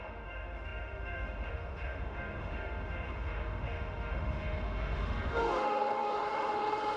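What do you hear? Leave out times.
CN freight train at a level crossing, with the crossing-signal bell ringing steadily.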